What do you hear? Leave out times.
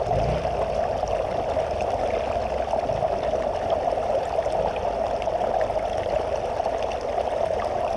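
A river flowing over rocks, a steady, even rush of water.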